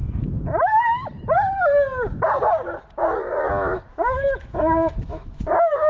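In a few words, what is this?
dog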